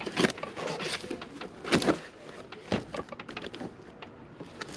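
Bayonet blade slicing packing tape and cardboard along the top seam of a shipping box: a run of irregular rough scraping, ripping strokes, the loudest about two seconds in.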